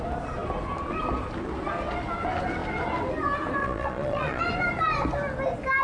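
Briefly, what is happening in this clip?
People talking with children's voices among them, not close enough to make out words.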